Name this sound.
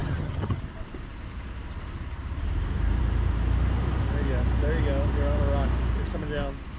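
SUV engine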